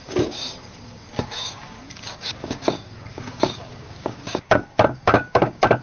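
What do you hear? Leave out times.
Cleaver chopping cooked sausage and intestines on a wooden chopping block: scattered single chops.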